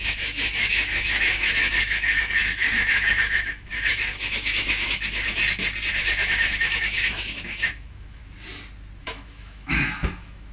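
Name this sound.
drawing on paper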